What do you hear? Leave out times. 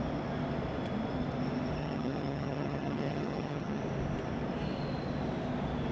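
Steady loud din of a busy hall, with the high whine of small RC model tractor drive motors sliding slowly down in pitch and returning.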